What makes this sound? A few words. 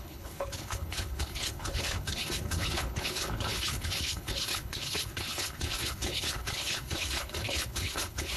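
mortar and pestle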